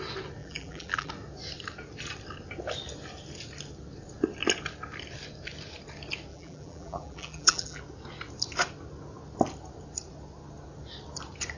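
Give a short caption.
A person eating instant noodles close to the microphone.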